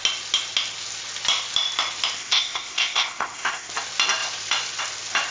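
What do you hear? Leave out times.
Noodles, sofrito and freshly added tomato sizzling in a pan while a utensil stirs them, with many quick knocks and scrapes against the pan.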